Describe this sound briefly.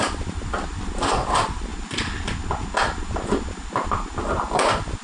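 Retail packaging of a new laptop hard drive being handled and worked open, giving irregular crinkles, clicks and scrapes, several of them sharper and louder than the rest.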